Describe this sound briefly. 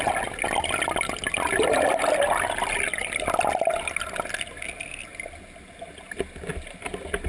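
Pool water heard underwater through a camera's waterproof housing: muffled, uneven swirling and gurgling.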